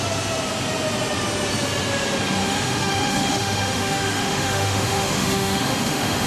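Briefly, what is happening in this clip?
A coupled E2 and E3 series Shinkansen train slowing at a station.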